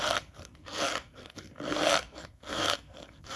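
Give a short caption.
Chewing a mouthful of cornstarch.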